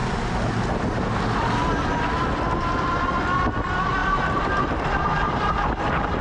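Wind rushing over the microphone, with road and traffic noise, while riding an e-bike; a thin whine rises slowly in pitch from about two seconds in.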